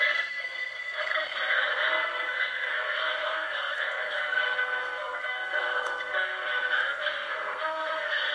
Shitty Listener recording session around Szczecin
Szczecin, Poland